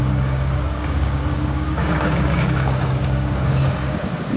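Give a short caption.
CAT 307E mini excavator's diesel engine running with a steady low drone, with scattered clanks and scrapes as the bucket works through rocky gravel.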